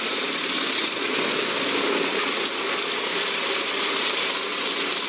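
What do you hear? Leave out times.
A Chippo 8010 truck-mounted wood chipper running under load as it chips logs, its diesel engine droning with a steady hiss of chips blowing out.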